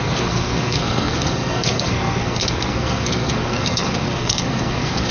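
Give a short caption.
Light plastic clicks and ticks from a Lego Technic hand model as its parts are worked by hand, scattered and irregular.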